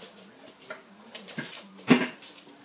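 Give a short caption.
Knocks and clatter of dog-training platforms being handled.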